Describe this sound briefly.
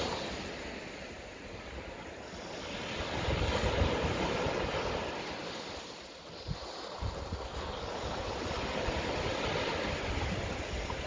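Ocean waves breaking and washing up the beach.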